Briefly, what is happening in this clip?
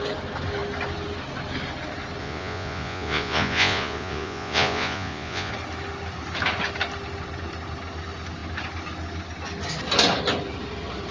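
Hitachi hydraulic excavator and dump truck diesel engines running, with a steady whine, as soil is loaded.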